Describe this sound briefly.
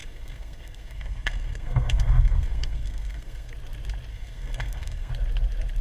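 Underwater sound picked up by a GoPro in its waterproof housing.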